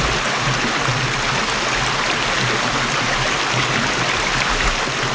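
River water rushing over shallow rapids around the kayak: a steady, even rush.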